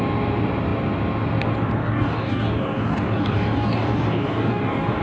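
Steady low drone of a ship's engine and machinery, with a constant hum and a few steady higher tones, and a few faint high chirps over it.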